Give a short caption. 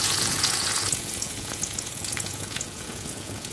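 Hot oil sizzling loudly in a frying pan as beaten egg is poured over frying tomato and onion slices.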